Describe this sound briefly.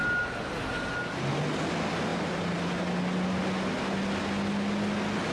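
Komatsu HD785-7 haul truck.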